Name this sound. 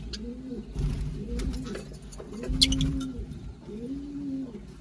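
dove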